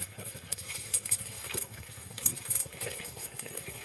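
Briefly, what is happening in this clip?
Plastic pull-along toy dog's wheels rolling over rough concrete, a steady rattling rumble with repeated light clacks from its moving plastic legs.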